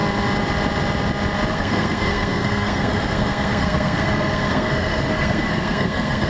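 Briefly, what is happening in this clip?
2015 BMW S1000RR's inline-four engine running at a steady highway cruise, a constant hum with wind noise.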